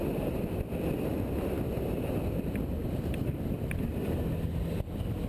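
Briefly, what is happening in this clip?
Motorcycle riding at road speed, heard from a camera mounted on the bike: a steady rush of wind on the microphone over the engine's running noise.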